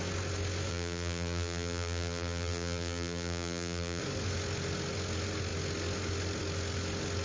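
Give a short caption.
Coleman mini bike's small single-cylinder four-stroke engine running under way at a steady throttle.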